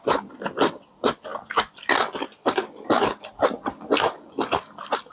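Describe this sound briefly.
Close-miked chewing and biting of ham, egg and cheese sandwiches in soft brioche buns with lettuce, made up of many small, irregular wet mouth clicks and light crunches.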